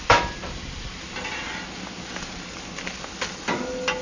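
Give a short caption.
Ground beef, onions and sweetcorn sizzling on a steel griddle plate on a gas grill, with a metal scraper scraping and clacking against the plate as the food is mixed and pushed into a pile.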